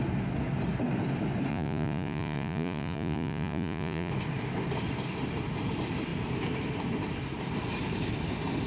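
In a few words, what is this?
locomotive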